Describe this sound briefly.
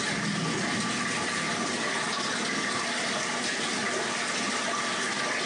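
Steady rush of water circulating in an aquarium, with a faint steady tone over it.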